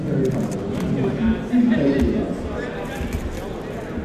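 Indistinct speech with hall background noise, and a few light clicks.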